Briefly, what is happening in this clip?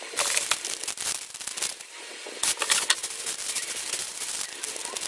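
Small plastic bags of beads crinkling and tapping as they are handled and packed into a plastic drawer, a continuous run of light rustles and clicks.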